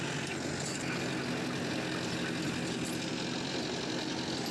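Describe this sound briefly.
Mahindra 605 tractor's diesel engine running steadily under load, driving a rotavator (rotary tiller) whose blades churn through the soil.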